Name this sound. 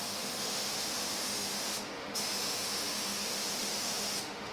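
spray gun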